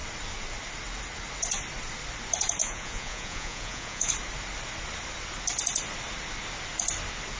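Computer mouse clicking about eight times at uneven intervals: single clicks and two quick double clicks.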